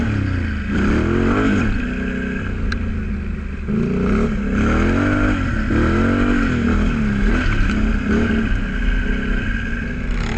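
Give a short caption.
ATV engine revving up and falling back again and again as the quad is ridden over rough dirt, heard from the rider's helmet.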